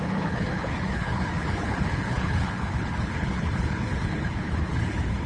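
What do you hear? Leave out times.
Steady road and engine noise inside a moving car at highway speed: a continuous low rumble with a faint high steady whine over it.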